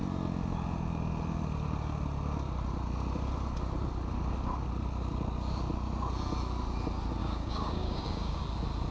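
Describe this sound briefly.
Kawasaki KX250F four-stroke single-cylinder motocross engine being ridden around a dirt track, its pitch rising and falling as the throttle is opened and closed.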